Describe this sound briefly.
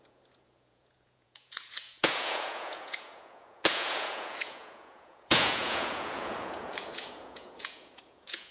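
Pyrotechnic IED simulator charges going off one after another.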